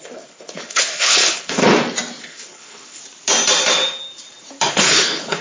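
Metal clatter and knocks in a few separate bursts: a steel bench-grinder wheel-guard cover, its screws and a cordless impact driver being handled and set down on a metal workbench.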